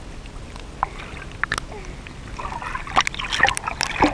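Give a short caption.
Pool water splashing and lapping against a camera held at the water's surface, splashed up by a baby paddling toward the lens.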